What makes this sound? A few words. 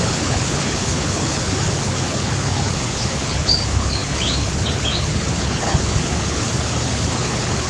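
outdoor ambience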